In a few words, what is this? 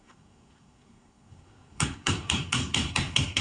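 hammer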